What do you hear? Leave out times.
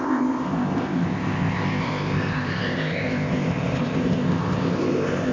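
McLaren supercars' twin-turbo V8 engines accelerating away one after another. The engine note climbs, drops at each upshift and climbs again, over and over as successive cars pull off.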